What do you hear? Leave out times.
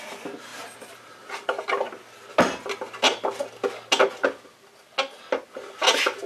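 Metal and plastic parts of a cutoff saw being handled and fitted together by hand: irregular clinks, knocks and rubbing, over a low steady hum.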